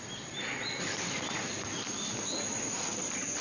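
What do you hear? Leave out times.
A steady, high-pitched insect drone that shifts in pitch a few times, with footsteps crunching through dry leaf litter.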